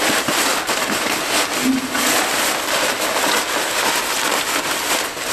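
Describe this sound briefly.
A Joutsen Tauko down jacket being pulled out of its own stuff pocket and unrolled: the nylon shell rustles and crinkles, with many small sharp handling clicks.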